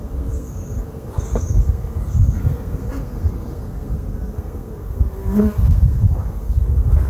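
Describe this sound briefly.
Honeybees buzzing around an open hive, a steady hum from a live colony at its first inspection after winter.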